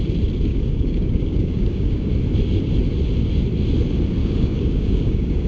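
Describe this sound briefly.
Steady rumble of wind buffeting the microphone of a camera riding on a moving road bicycle.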